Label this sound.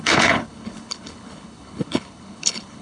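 sticky tape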